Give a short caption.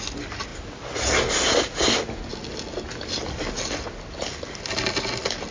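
Close-miked eating: chewing and wet mouth sounds of a whipped-cream cake topped with mango cubes, eaten off a plastic fork. Faint small clicks and smacks.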